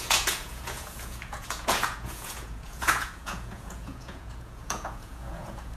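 A few scattered light taps and knocks, handling noise, over a low steady hum.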